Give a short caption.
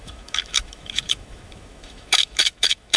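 Airsoft guns firing: several rapid bursts of sharp cracking shots.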